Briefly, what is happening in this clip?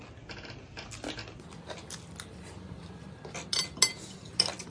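Metal spoons clinking and scraping on ceramic plates as chatpate is scooped up and eaten.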